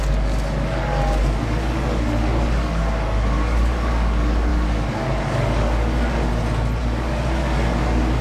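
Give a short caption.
Ursus 914 tractor's four-cylinder diesel engine running steadily under heavy load while pulling a disc harrow through heavy, clay-rich fallow soil, heard from inside the cab.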